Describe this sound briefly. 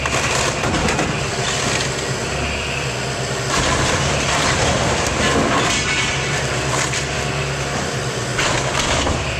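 Excavator bucket tearing through a garage's shingled roof: wood and roofing cracking, splintering and crunching in repeated bursts, over the steady run of the excavator's engine.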